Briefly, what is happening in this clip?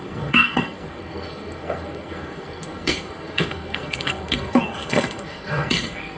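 A wooden spoon knocks and scrapes against a stainless steel pot of pork and broth, and raw chicken pieces are dropped into the liquid. The result is irregular clunks, clinks and wet splashes.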